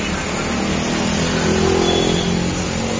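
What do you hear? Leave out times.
Steady background street and traffic noise, swelling and fading slowly as vehicles pass, with a few short sharp clicks and knocks.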